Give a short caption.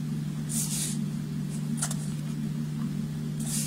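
Paper pages of a booklet being turned, heard as a series of short, soft paper rustles over a steady low hum.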